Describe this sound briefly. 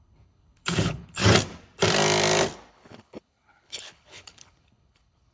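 Cordless Milwaukee M12 impact driver running the seat bolt down in three short bursts, the last one the longest, driving the bolt tight. A few faint clicks of the tool and parts being handled come before and after.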